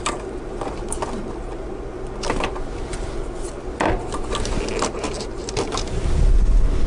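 Scattered clicks, taps and knocks of hands handling computer hardware, an IDE CD-ROM drive and its ribbon cable, with one louder knock about four seconds in. Near the end a low rumble of handling noise as the camera is moved.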